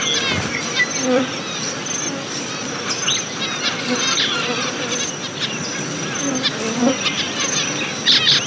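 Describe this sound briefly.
Outback field recording.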